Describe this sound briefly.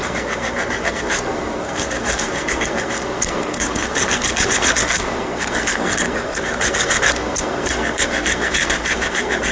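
Small hand file scraping back and forth on a TV remote control's coiled battery spring contact, filing it clean of corrosion so it will carry power. The sound is faint, quick fine strokes in runs broken by short pauses.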